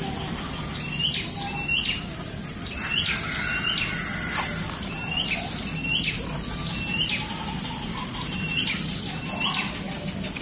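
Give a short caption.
Outdoor nature ambience: insects keep up a steady high-pitched drone.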